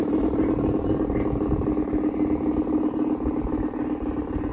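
LGB side-rod diesel garden-scale model locomotive running, a steady droning hum with an uneven low rumble beneath.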